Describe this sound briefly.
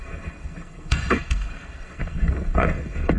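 A muzzle-loading field cannon fires down the line.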